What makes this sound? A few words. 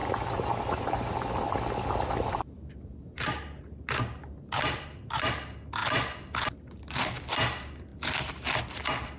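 knife chopping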